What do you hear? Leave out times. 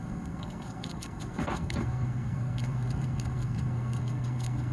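Metal pen nib scratching on paper while lettering is written in ink.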